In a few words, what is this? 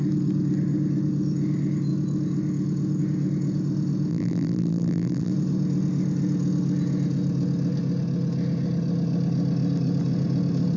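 miniature locomotive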